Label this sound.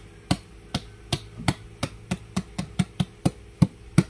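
carton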